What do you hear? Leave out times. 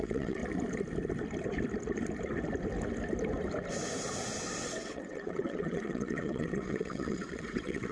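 Scuba diver breathing through an open-circuit regulator underwater.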